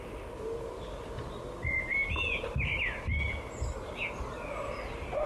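A small songbird chirping a quick run of short, sliding notes about two seconds in, lasting a couple of seconds, over steady outdoor background noise. A few low bumps come at the same time.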